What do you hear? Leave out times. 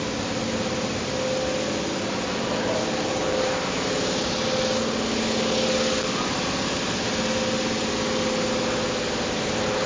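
An engine running steadily, with an even hum that holds its pitch.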